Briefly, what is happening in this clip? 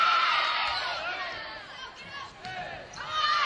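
Gym sound of a volleyball rally: the ball being struck and sneakers squeaking on the hardwood court, with players and spectators shouting throughout.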